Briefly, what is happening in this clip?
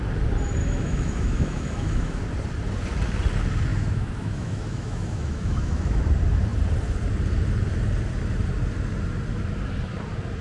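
Street traffic ambience.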